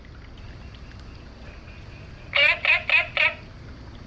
Green House Hostel, Puli Township - Ecological pool
Ecological pool, Frog chirping